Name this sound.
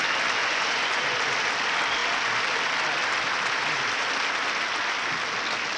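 applause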